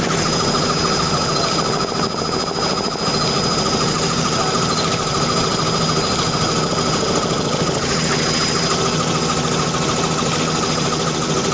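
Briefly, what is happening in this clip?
Steady helicopter cabin noise: engine and rotors running with a rapid, even chopping pulse and no change in pitch.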